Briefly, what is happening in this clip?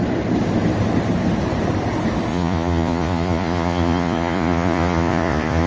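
Steady noise of water flowing along an open earthen channel, even and unbroken throughout.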